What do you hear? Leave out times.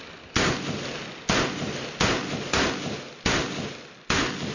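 AK-pattern rifle fired in single shots.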